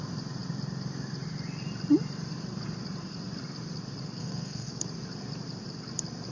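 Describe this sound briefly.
Steady, high-pitched drone of a chorus of calling insects, with a few faint clicks.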